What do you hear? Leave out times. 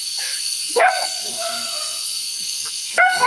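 Hunting dog giving one short yelp.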